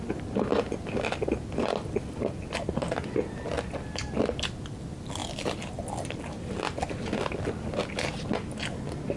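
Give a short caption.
Close-up eating sounds.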